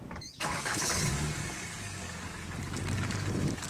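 Car engine running as the car drives slowly, with a brief rise in revs, over wind and road noise on the camcorder microphone. The sound drops out for a moment about half a second in.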